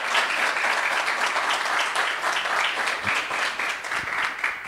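Congregation applauding, many hands clapping together, dying away near the end.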